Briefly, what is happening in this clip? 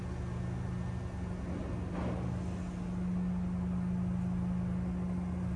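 Steady, loud drone of a car ferry's engines on the open car deck.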